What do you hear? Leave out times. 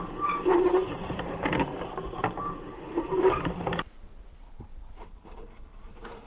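Scraping and rattling from an old rusty manual coffee grinder being handled.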